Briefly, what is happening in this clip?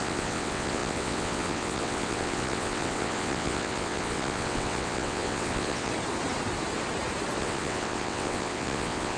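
A rocky mountain river rushing over rapids.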